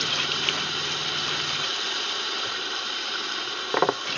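Tap water running into a camper van's stainless sink and over hands and hair, under the steady hum of the van's electric water pump, which cuts off about two seconds in. A few splashes near the end.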